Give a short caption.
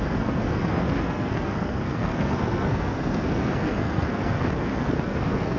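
Loud, steady wind rush over the microphone of a camera mounted on a light plane's wingtip, through final approach, touchdown and rollout on a dirt airstrip, with a few brief dips in level late on as the plane slows.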